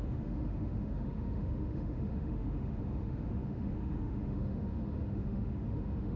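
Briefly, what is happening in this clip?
Steady cabin noise of an Airbus A319 descending on approach: engine drone and rushing airflow as heard inside the passenger cabin.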